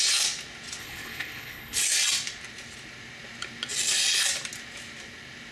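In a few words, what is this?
knife cutting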